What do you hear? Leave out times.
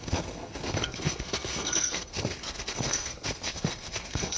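Footsteps of a hiker and pack goats crunching and thudding over snow in an irregular walking rhythm, with faint high ringing notes now and then.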